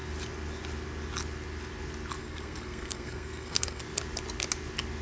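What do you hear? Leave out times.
Person chewing a tortilla chip with the mouth closed: scattered faint crunches and clicks over a steady low hum.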